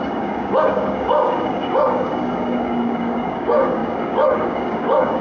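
A dog barking six times in short single barks, irregularly spaced, over a steady background hum.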